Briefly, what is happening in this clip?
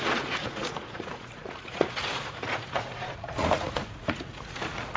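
Clatter of camper demolition debris, wood cracking and splintering and sheet metal knocking, as pieces are torn off and thrown onto a pile. Many sharp knocks follow one another irregularly throughout.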